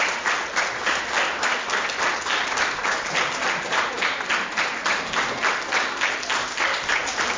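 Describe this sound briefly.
Audience of schoolchildren applauding in a hall. A brief hush.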